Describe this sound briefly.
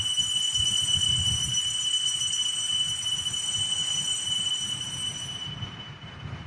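Altar bells ringing steadily as the chalice is elevated after the consecration at Mass.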